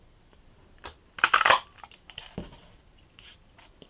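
Handheld Stampin' Up! 2-1/4 inch circle punch pressed through black cardstock: a short crunching snap, about one and a half seconds in, as it cuts out a circle frame. A few faint clicks and paper rustles come before and after it.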